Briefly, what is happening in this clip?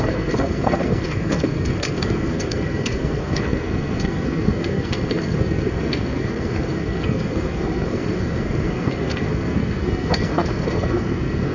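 A steady mechanical hum and rumble throughout, with a few short sharp clicks of hand tools and bolts being worked.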